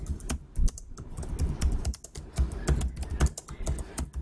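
Typing on a computer keyboard: a run of quick, irregular key clicks with short pauses between bursts.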